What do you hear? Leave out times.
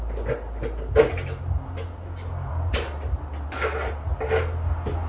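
Irregular knocks and clacks of hard objects being handled and set down, about ten of them.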